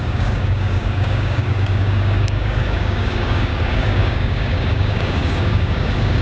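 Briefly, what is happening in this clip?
Steady low rumble of an approaching freight train's lead diesel locomotives (SD70ACe, ES44DC and GP38-2), not yet in sight.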